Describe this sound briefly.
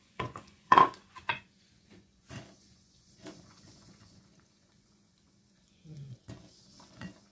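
Metal spatula stirring in a metal wok, with intermittent scrapes and sharp clinks against the pan.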